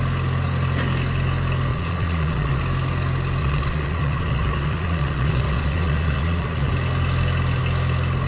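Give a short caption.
Engine of a tracked log splitter running steadily at a constant speed.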